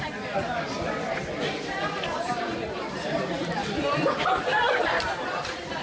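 Several people chatting at once, voices overlapping into general conversation, with a nearer voice standing out louder in the last couple of seconds.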